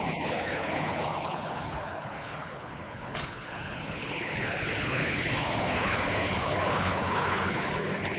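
Road traffic passing: a steady rush of tyres and engines that dips a little about a third of the way in, then swells again.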